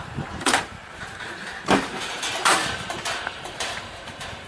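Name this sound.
smoker door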